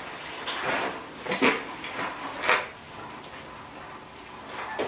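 A roll of chicken wire being unrolled along a wooden frame: the wire mesh rattles and scrapes in several short clatters, with a sharp click near the end.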